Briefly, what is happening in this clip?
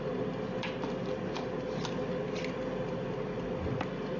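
Instant coffee being mixed in a ceramic bowl.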